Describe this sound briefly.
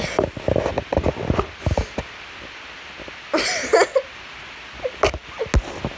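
An upset cat hissing and grumbling in short bursts, with a few sharp clicks in between.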